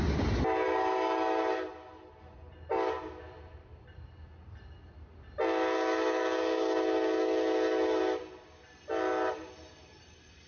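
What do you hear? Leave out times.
A loaded freight train of tank cars rolling past: a steady rumble of steel wheels on rail with clickety-clack from the rail joints.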